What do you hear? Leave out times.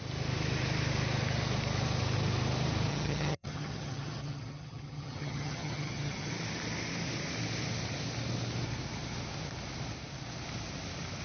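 Traffic driving through floodwater on a flooded road: engines running and tyres splashing through water over a steady rushing noise.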